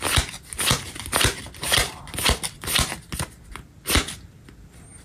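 Digimon trading cards flicked through one at a time in the hands, a sharp card snap about twice a second. The snaps stop about four seconds in.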